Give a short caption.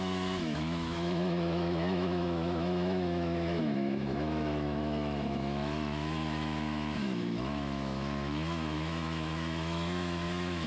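Four-stroke dirt bike engine under way, heard from the rider's seat, its pitch climbing and dropping back many times as the throttle is opened and closed.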